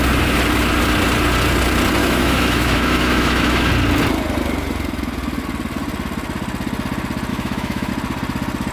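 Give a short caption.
Gas engine of a Woodland Mills HM130Max portable bandsaw sawmill running under load while the band blade cuts lengthwise through a spruce log, loud and steady.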